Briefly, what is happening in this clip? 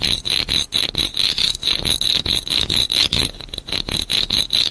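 Close-miked ASMR trigger sound: a dense run of very rapid small clicks and scrapes with a bright, ringing edge.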